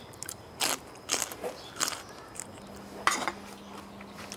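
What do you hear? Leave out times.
Close-miked eating sounds.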